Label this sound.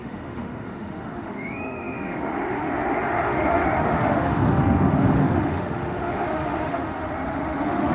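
roller coaster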